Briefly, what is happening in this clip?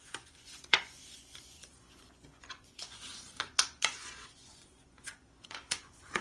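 Scored cardstock being folded and creased by hand along its score lines, with sharp crisp snaps at irregular intervals between soft paper rustling.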